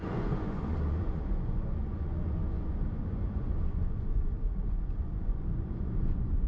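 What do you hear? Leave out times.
Nissan X-Trail Hybrid on the move, heard from inside the cabin: a steady low rumble of tyres and road noise.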